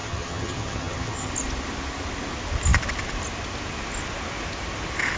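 Long-tailed tits giving short, thin, high calls now and then. A sharp click with a low thump comes about two and a half seconds in, and two brief rustles come near the end.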